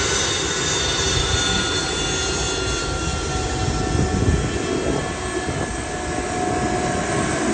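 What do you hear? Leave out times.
Boeing C-32 (757-200) jet's twin Pratt & Whitney PW2040 turbofans running at taxi power over a steady low rumble.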